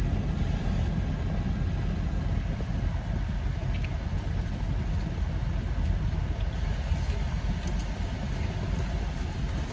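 Steady low rumble of a car's cabin with the engine running, with a couple of faint clicks.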